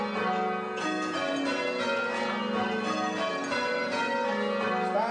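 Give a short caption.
A ring of church bells being rung full-circle in change ringing, the bells striking one after another in a steady, continuous rhythm, heard from the ringing chamber beneath them where the ropes are pulled.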